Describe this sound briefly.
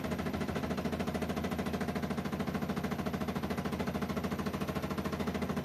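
Bush Rapid 15 washing machine on its final spin.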